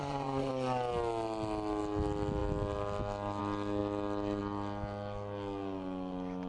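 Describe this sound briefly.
Engine and propeller of a 33%-scale Aeroworks Extra 300 radio-controlled aerobatic plane in flight.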